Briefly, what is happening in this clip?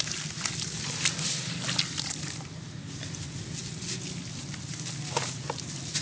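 Hands crumbling and squeezing damp sand-cement lumps into a tub of muddy water: crumbs sifting and dropping into the water, with short sharp clicks and splashes as the hands stir and lift a dripping lump. The sand-cement is wet from the rainy season.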